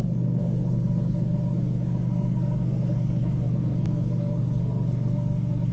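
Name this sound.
aircraft engine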